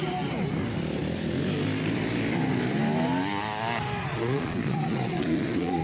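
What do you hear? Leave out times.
Motocross dirt bike engines revving up and down over and over as the bikes race over the jumps of a dirt track, with people's voices mixed in throughout.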